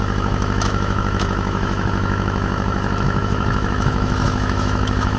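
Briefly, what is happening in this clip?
An engine running steadily with an even low hum.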